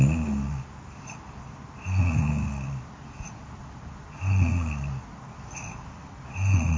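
A woman snoring softly, four snores in a steady rhythm a little over two seconds apart.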